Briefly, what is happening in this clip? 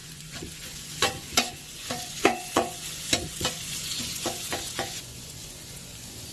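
Metal spatula clacking and scraping across the steel top of a 17-inch Blackstone griddle while potato hash sizzles, with many sharp taps.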